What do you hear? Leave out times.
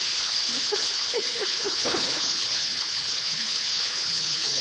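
CO2 fire extinguishers being emptied, the gas escaping in a steady, even hiss.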